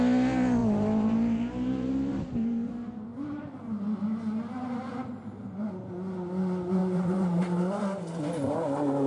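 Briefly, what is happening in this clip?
Rally cars driven flat out on tarmac stages, one clip after another, their engines revving hard and dropping back through quick gear changes.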